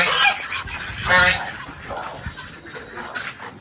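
A domestic duck quacking once, a short call about one and a half seconds in.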